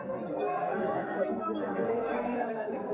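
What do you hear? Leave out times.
Many people talking at once in a group: steady, overlapping chatter with no single voice standing out.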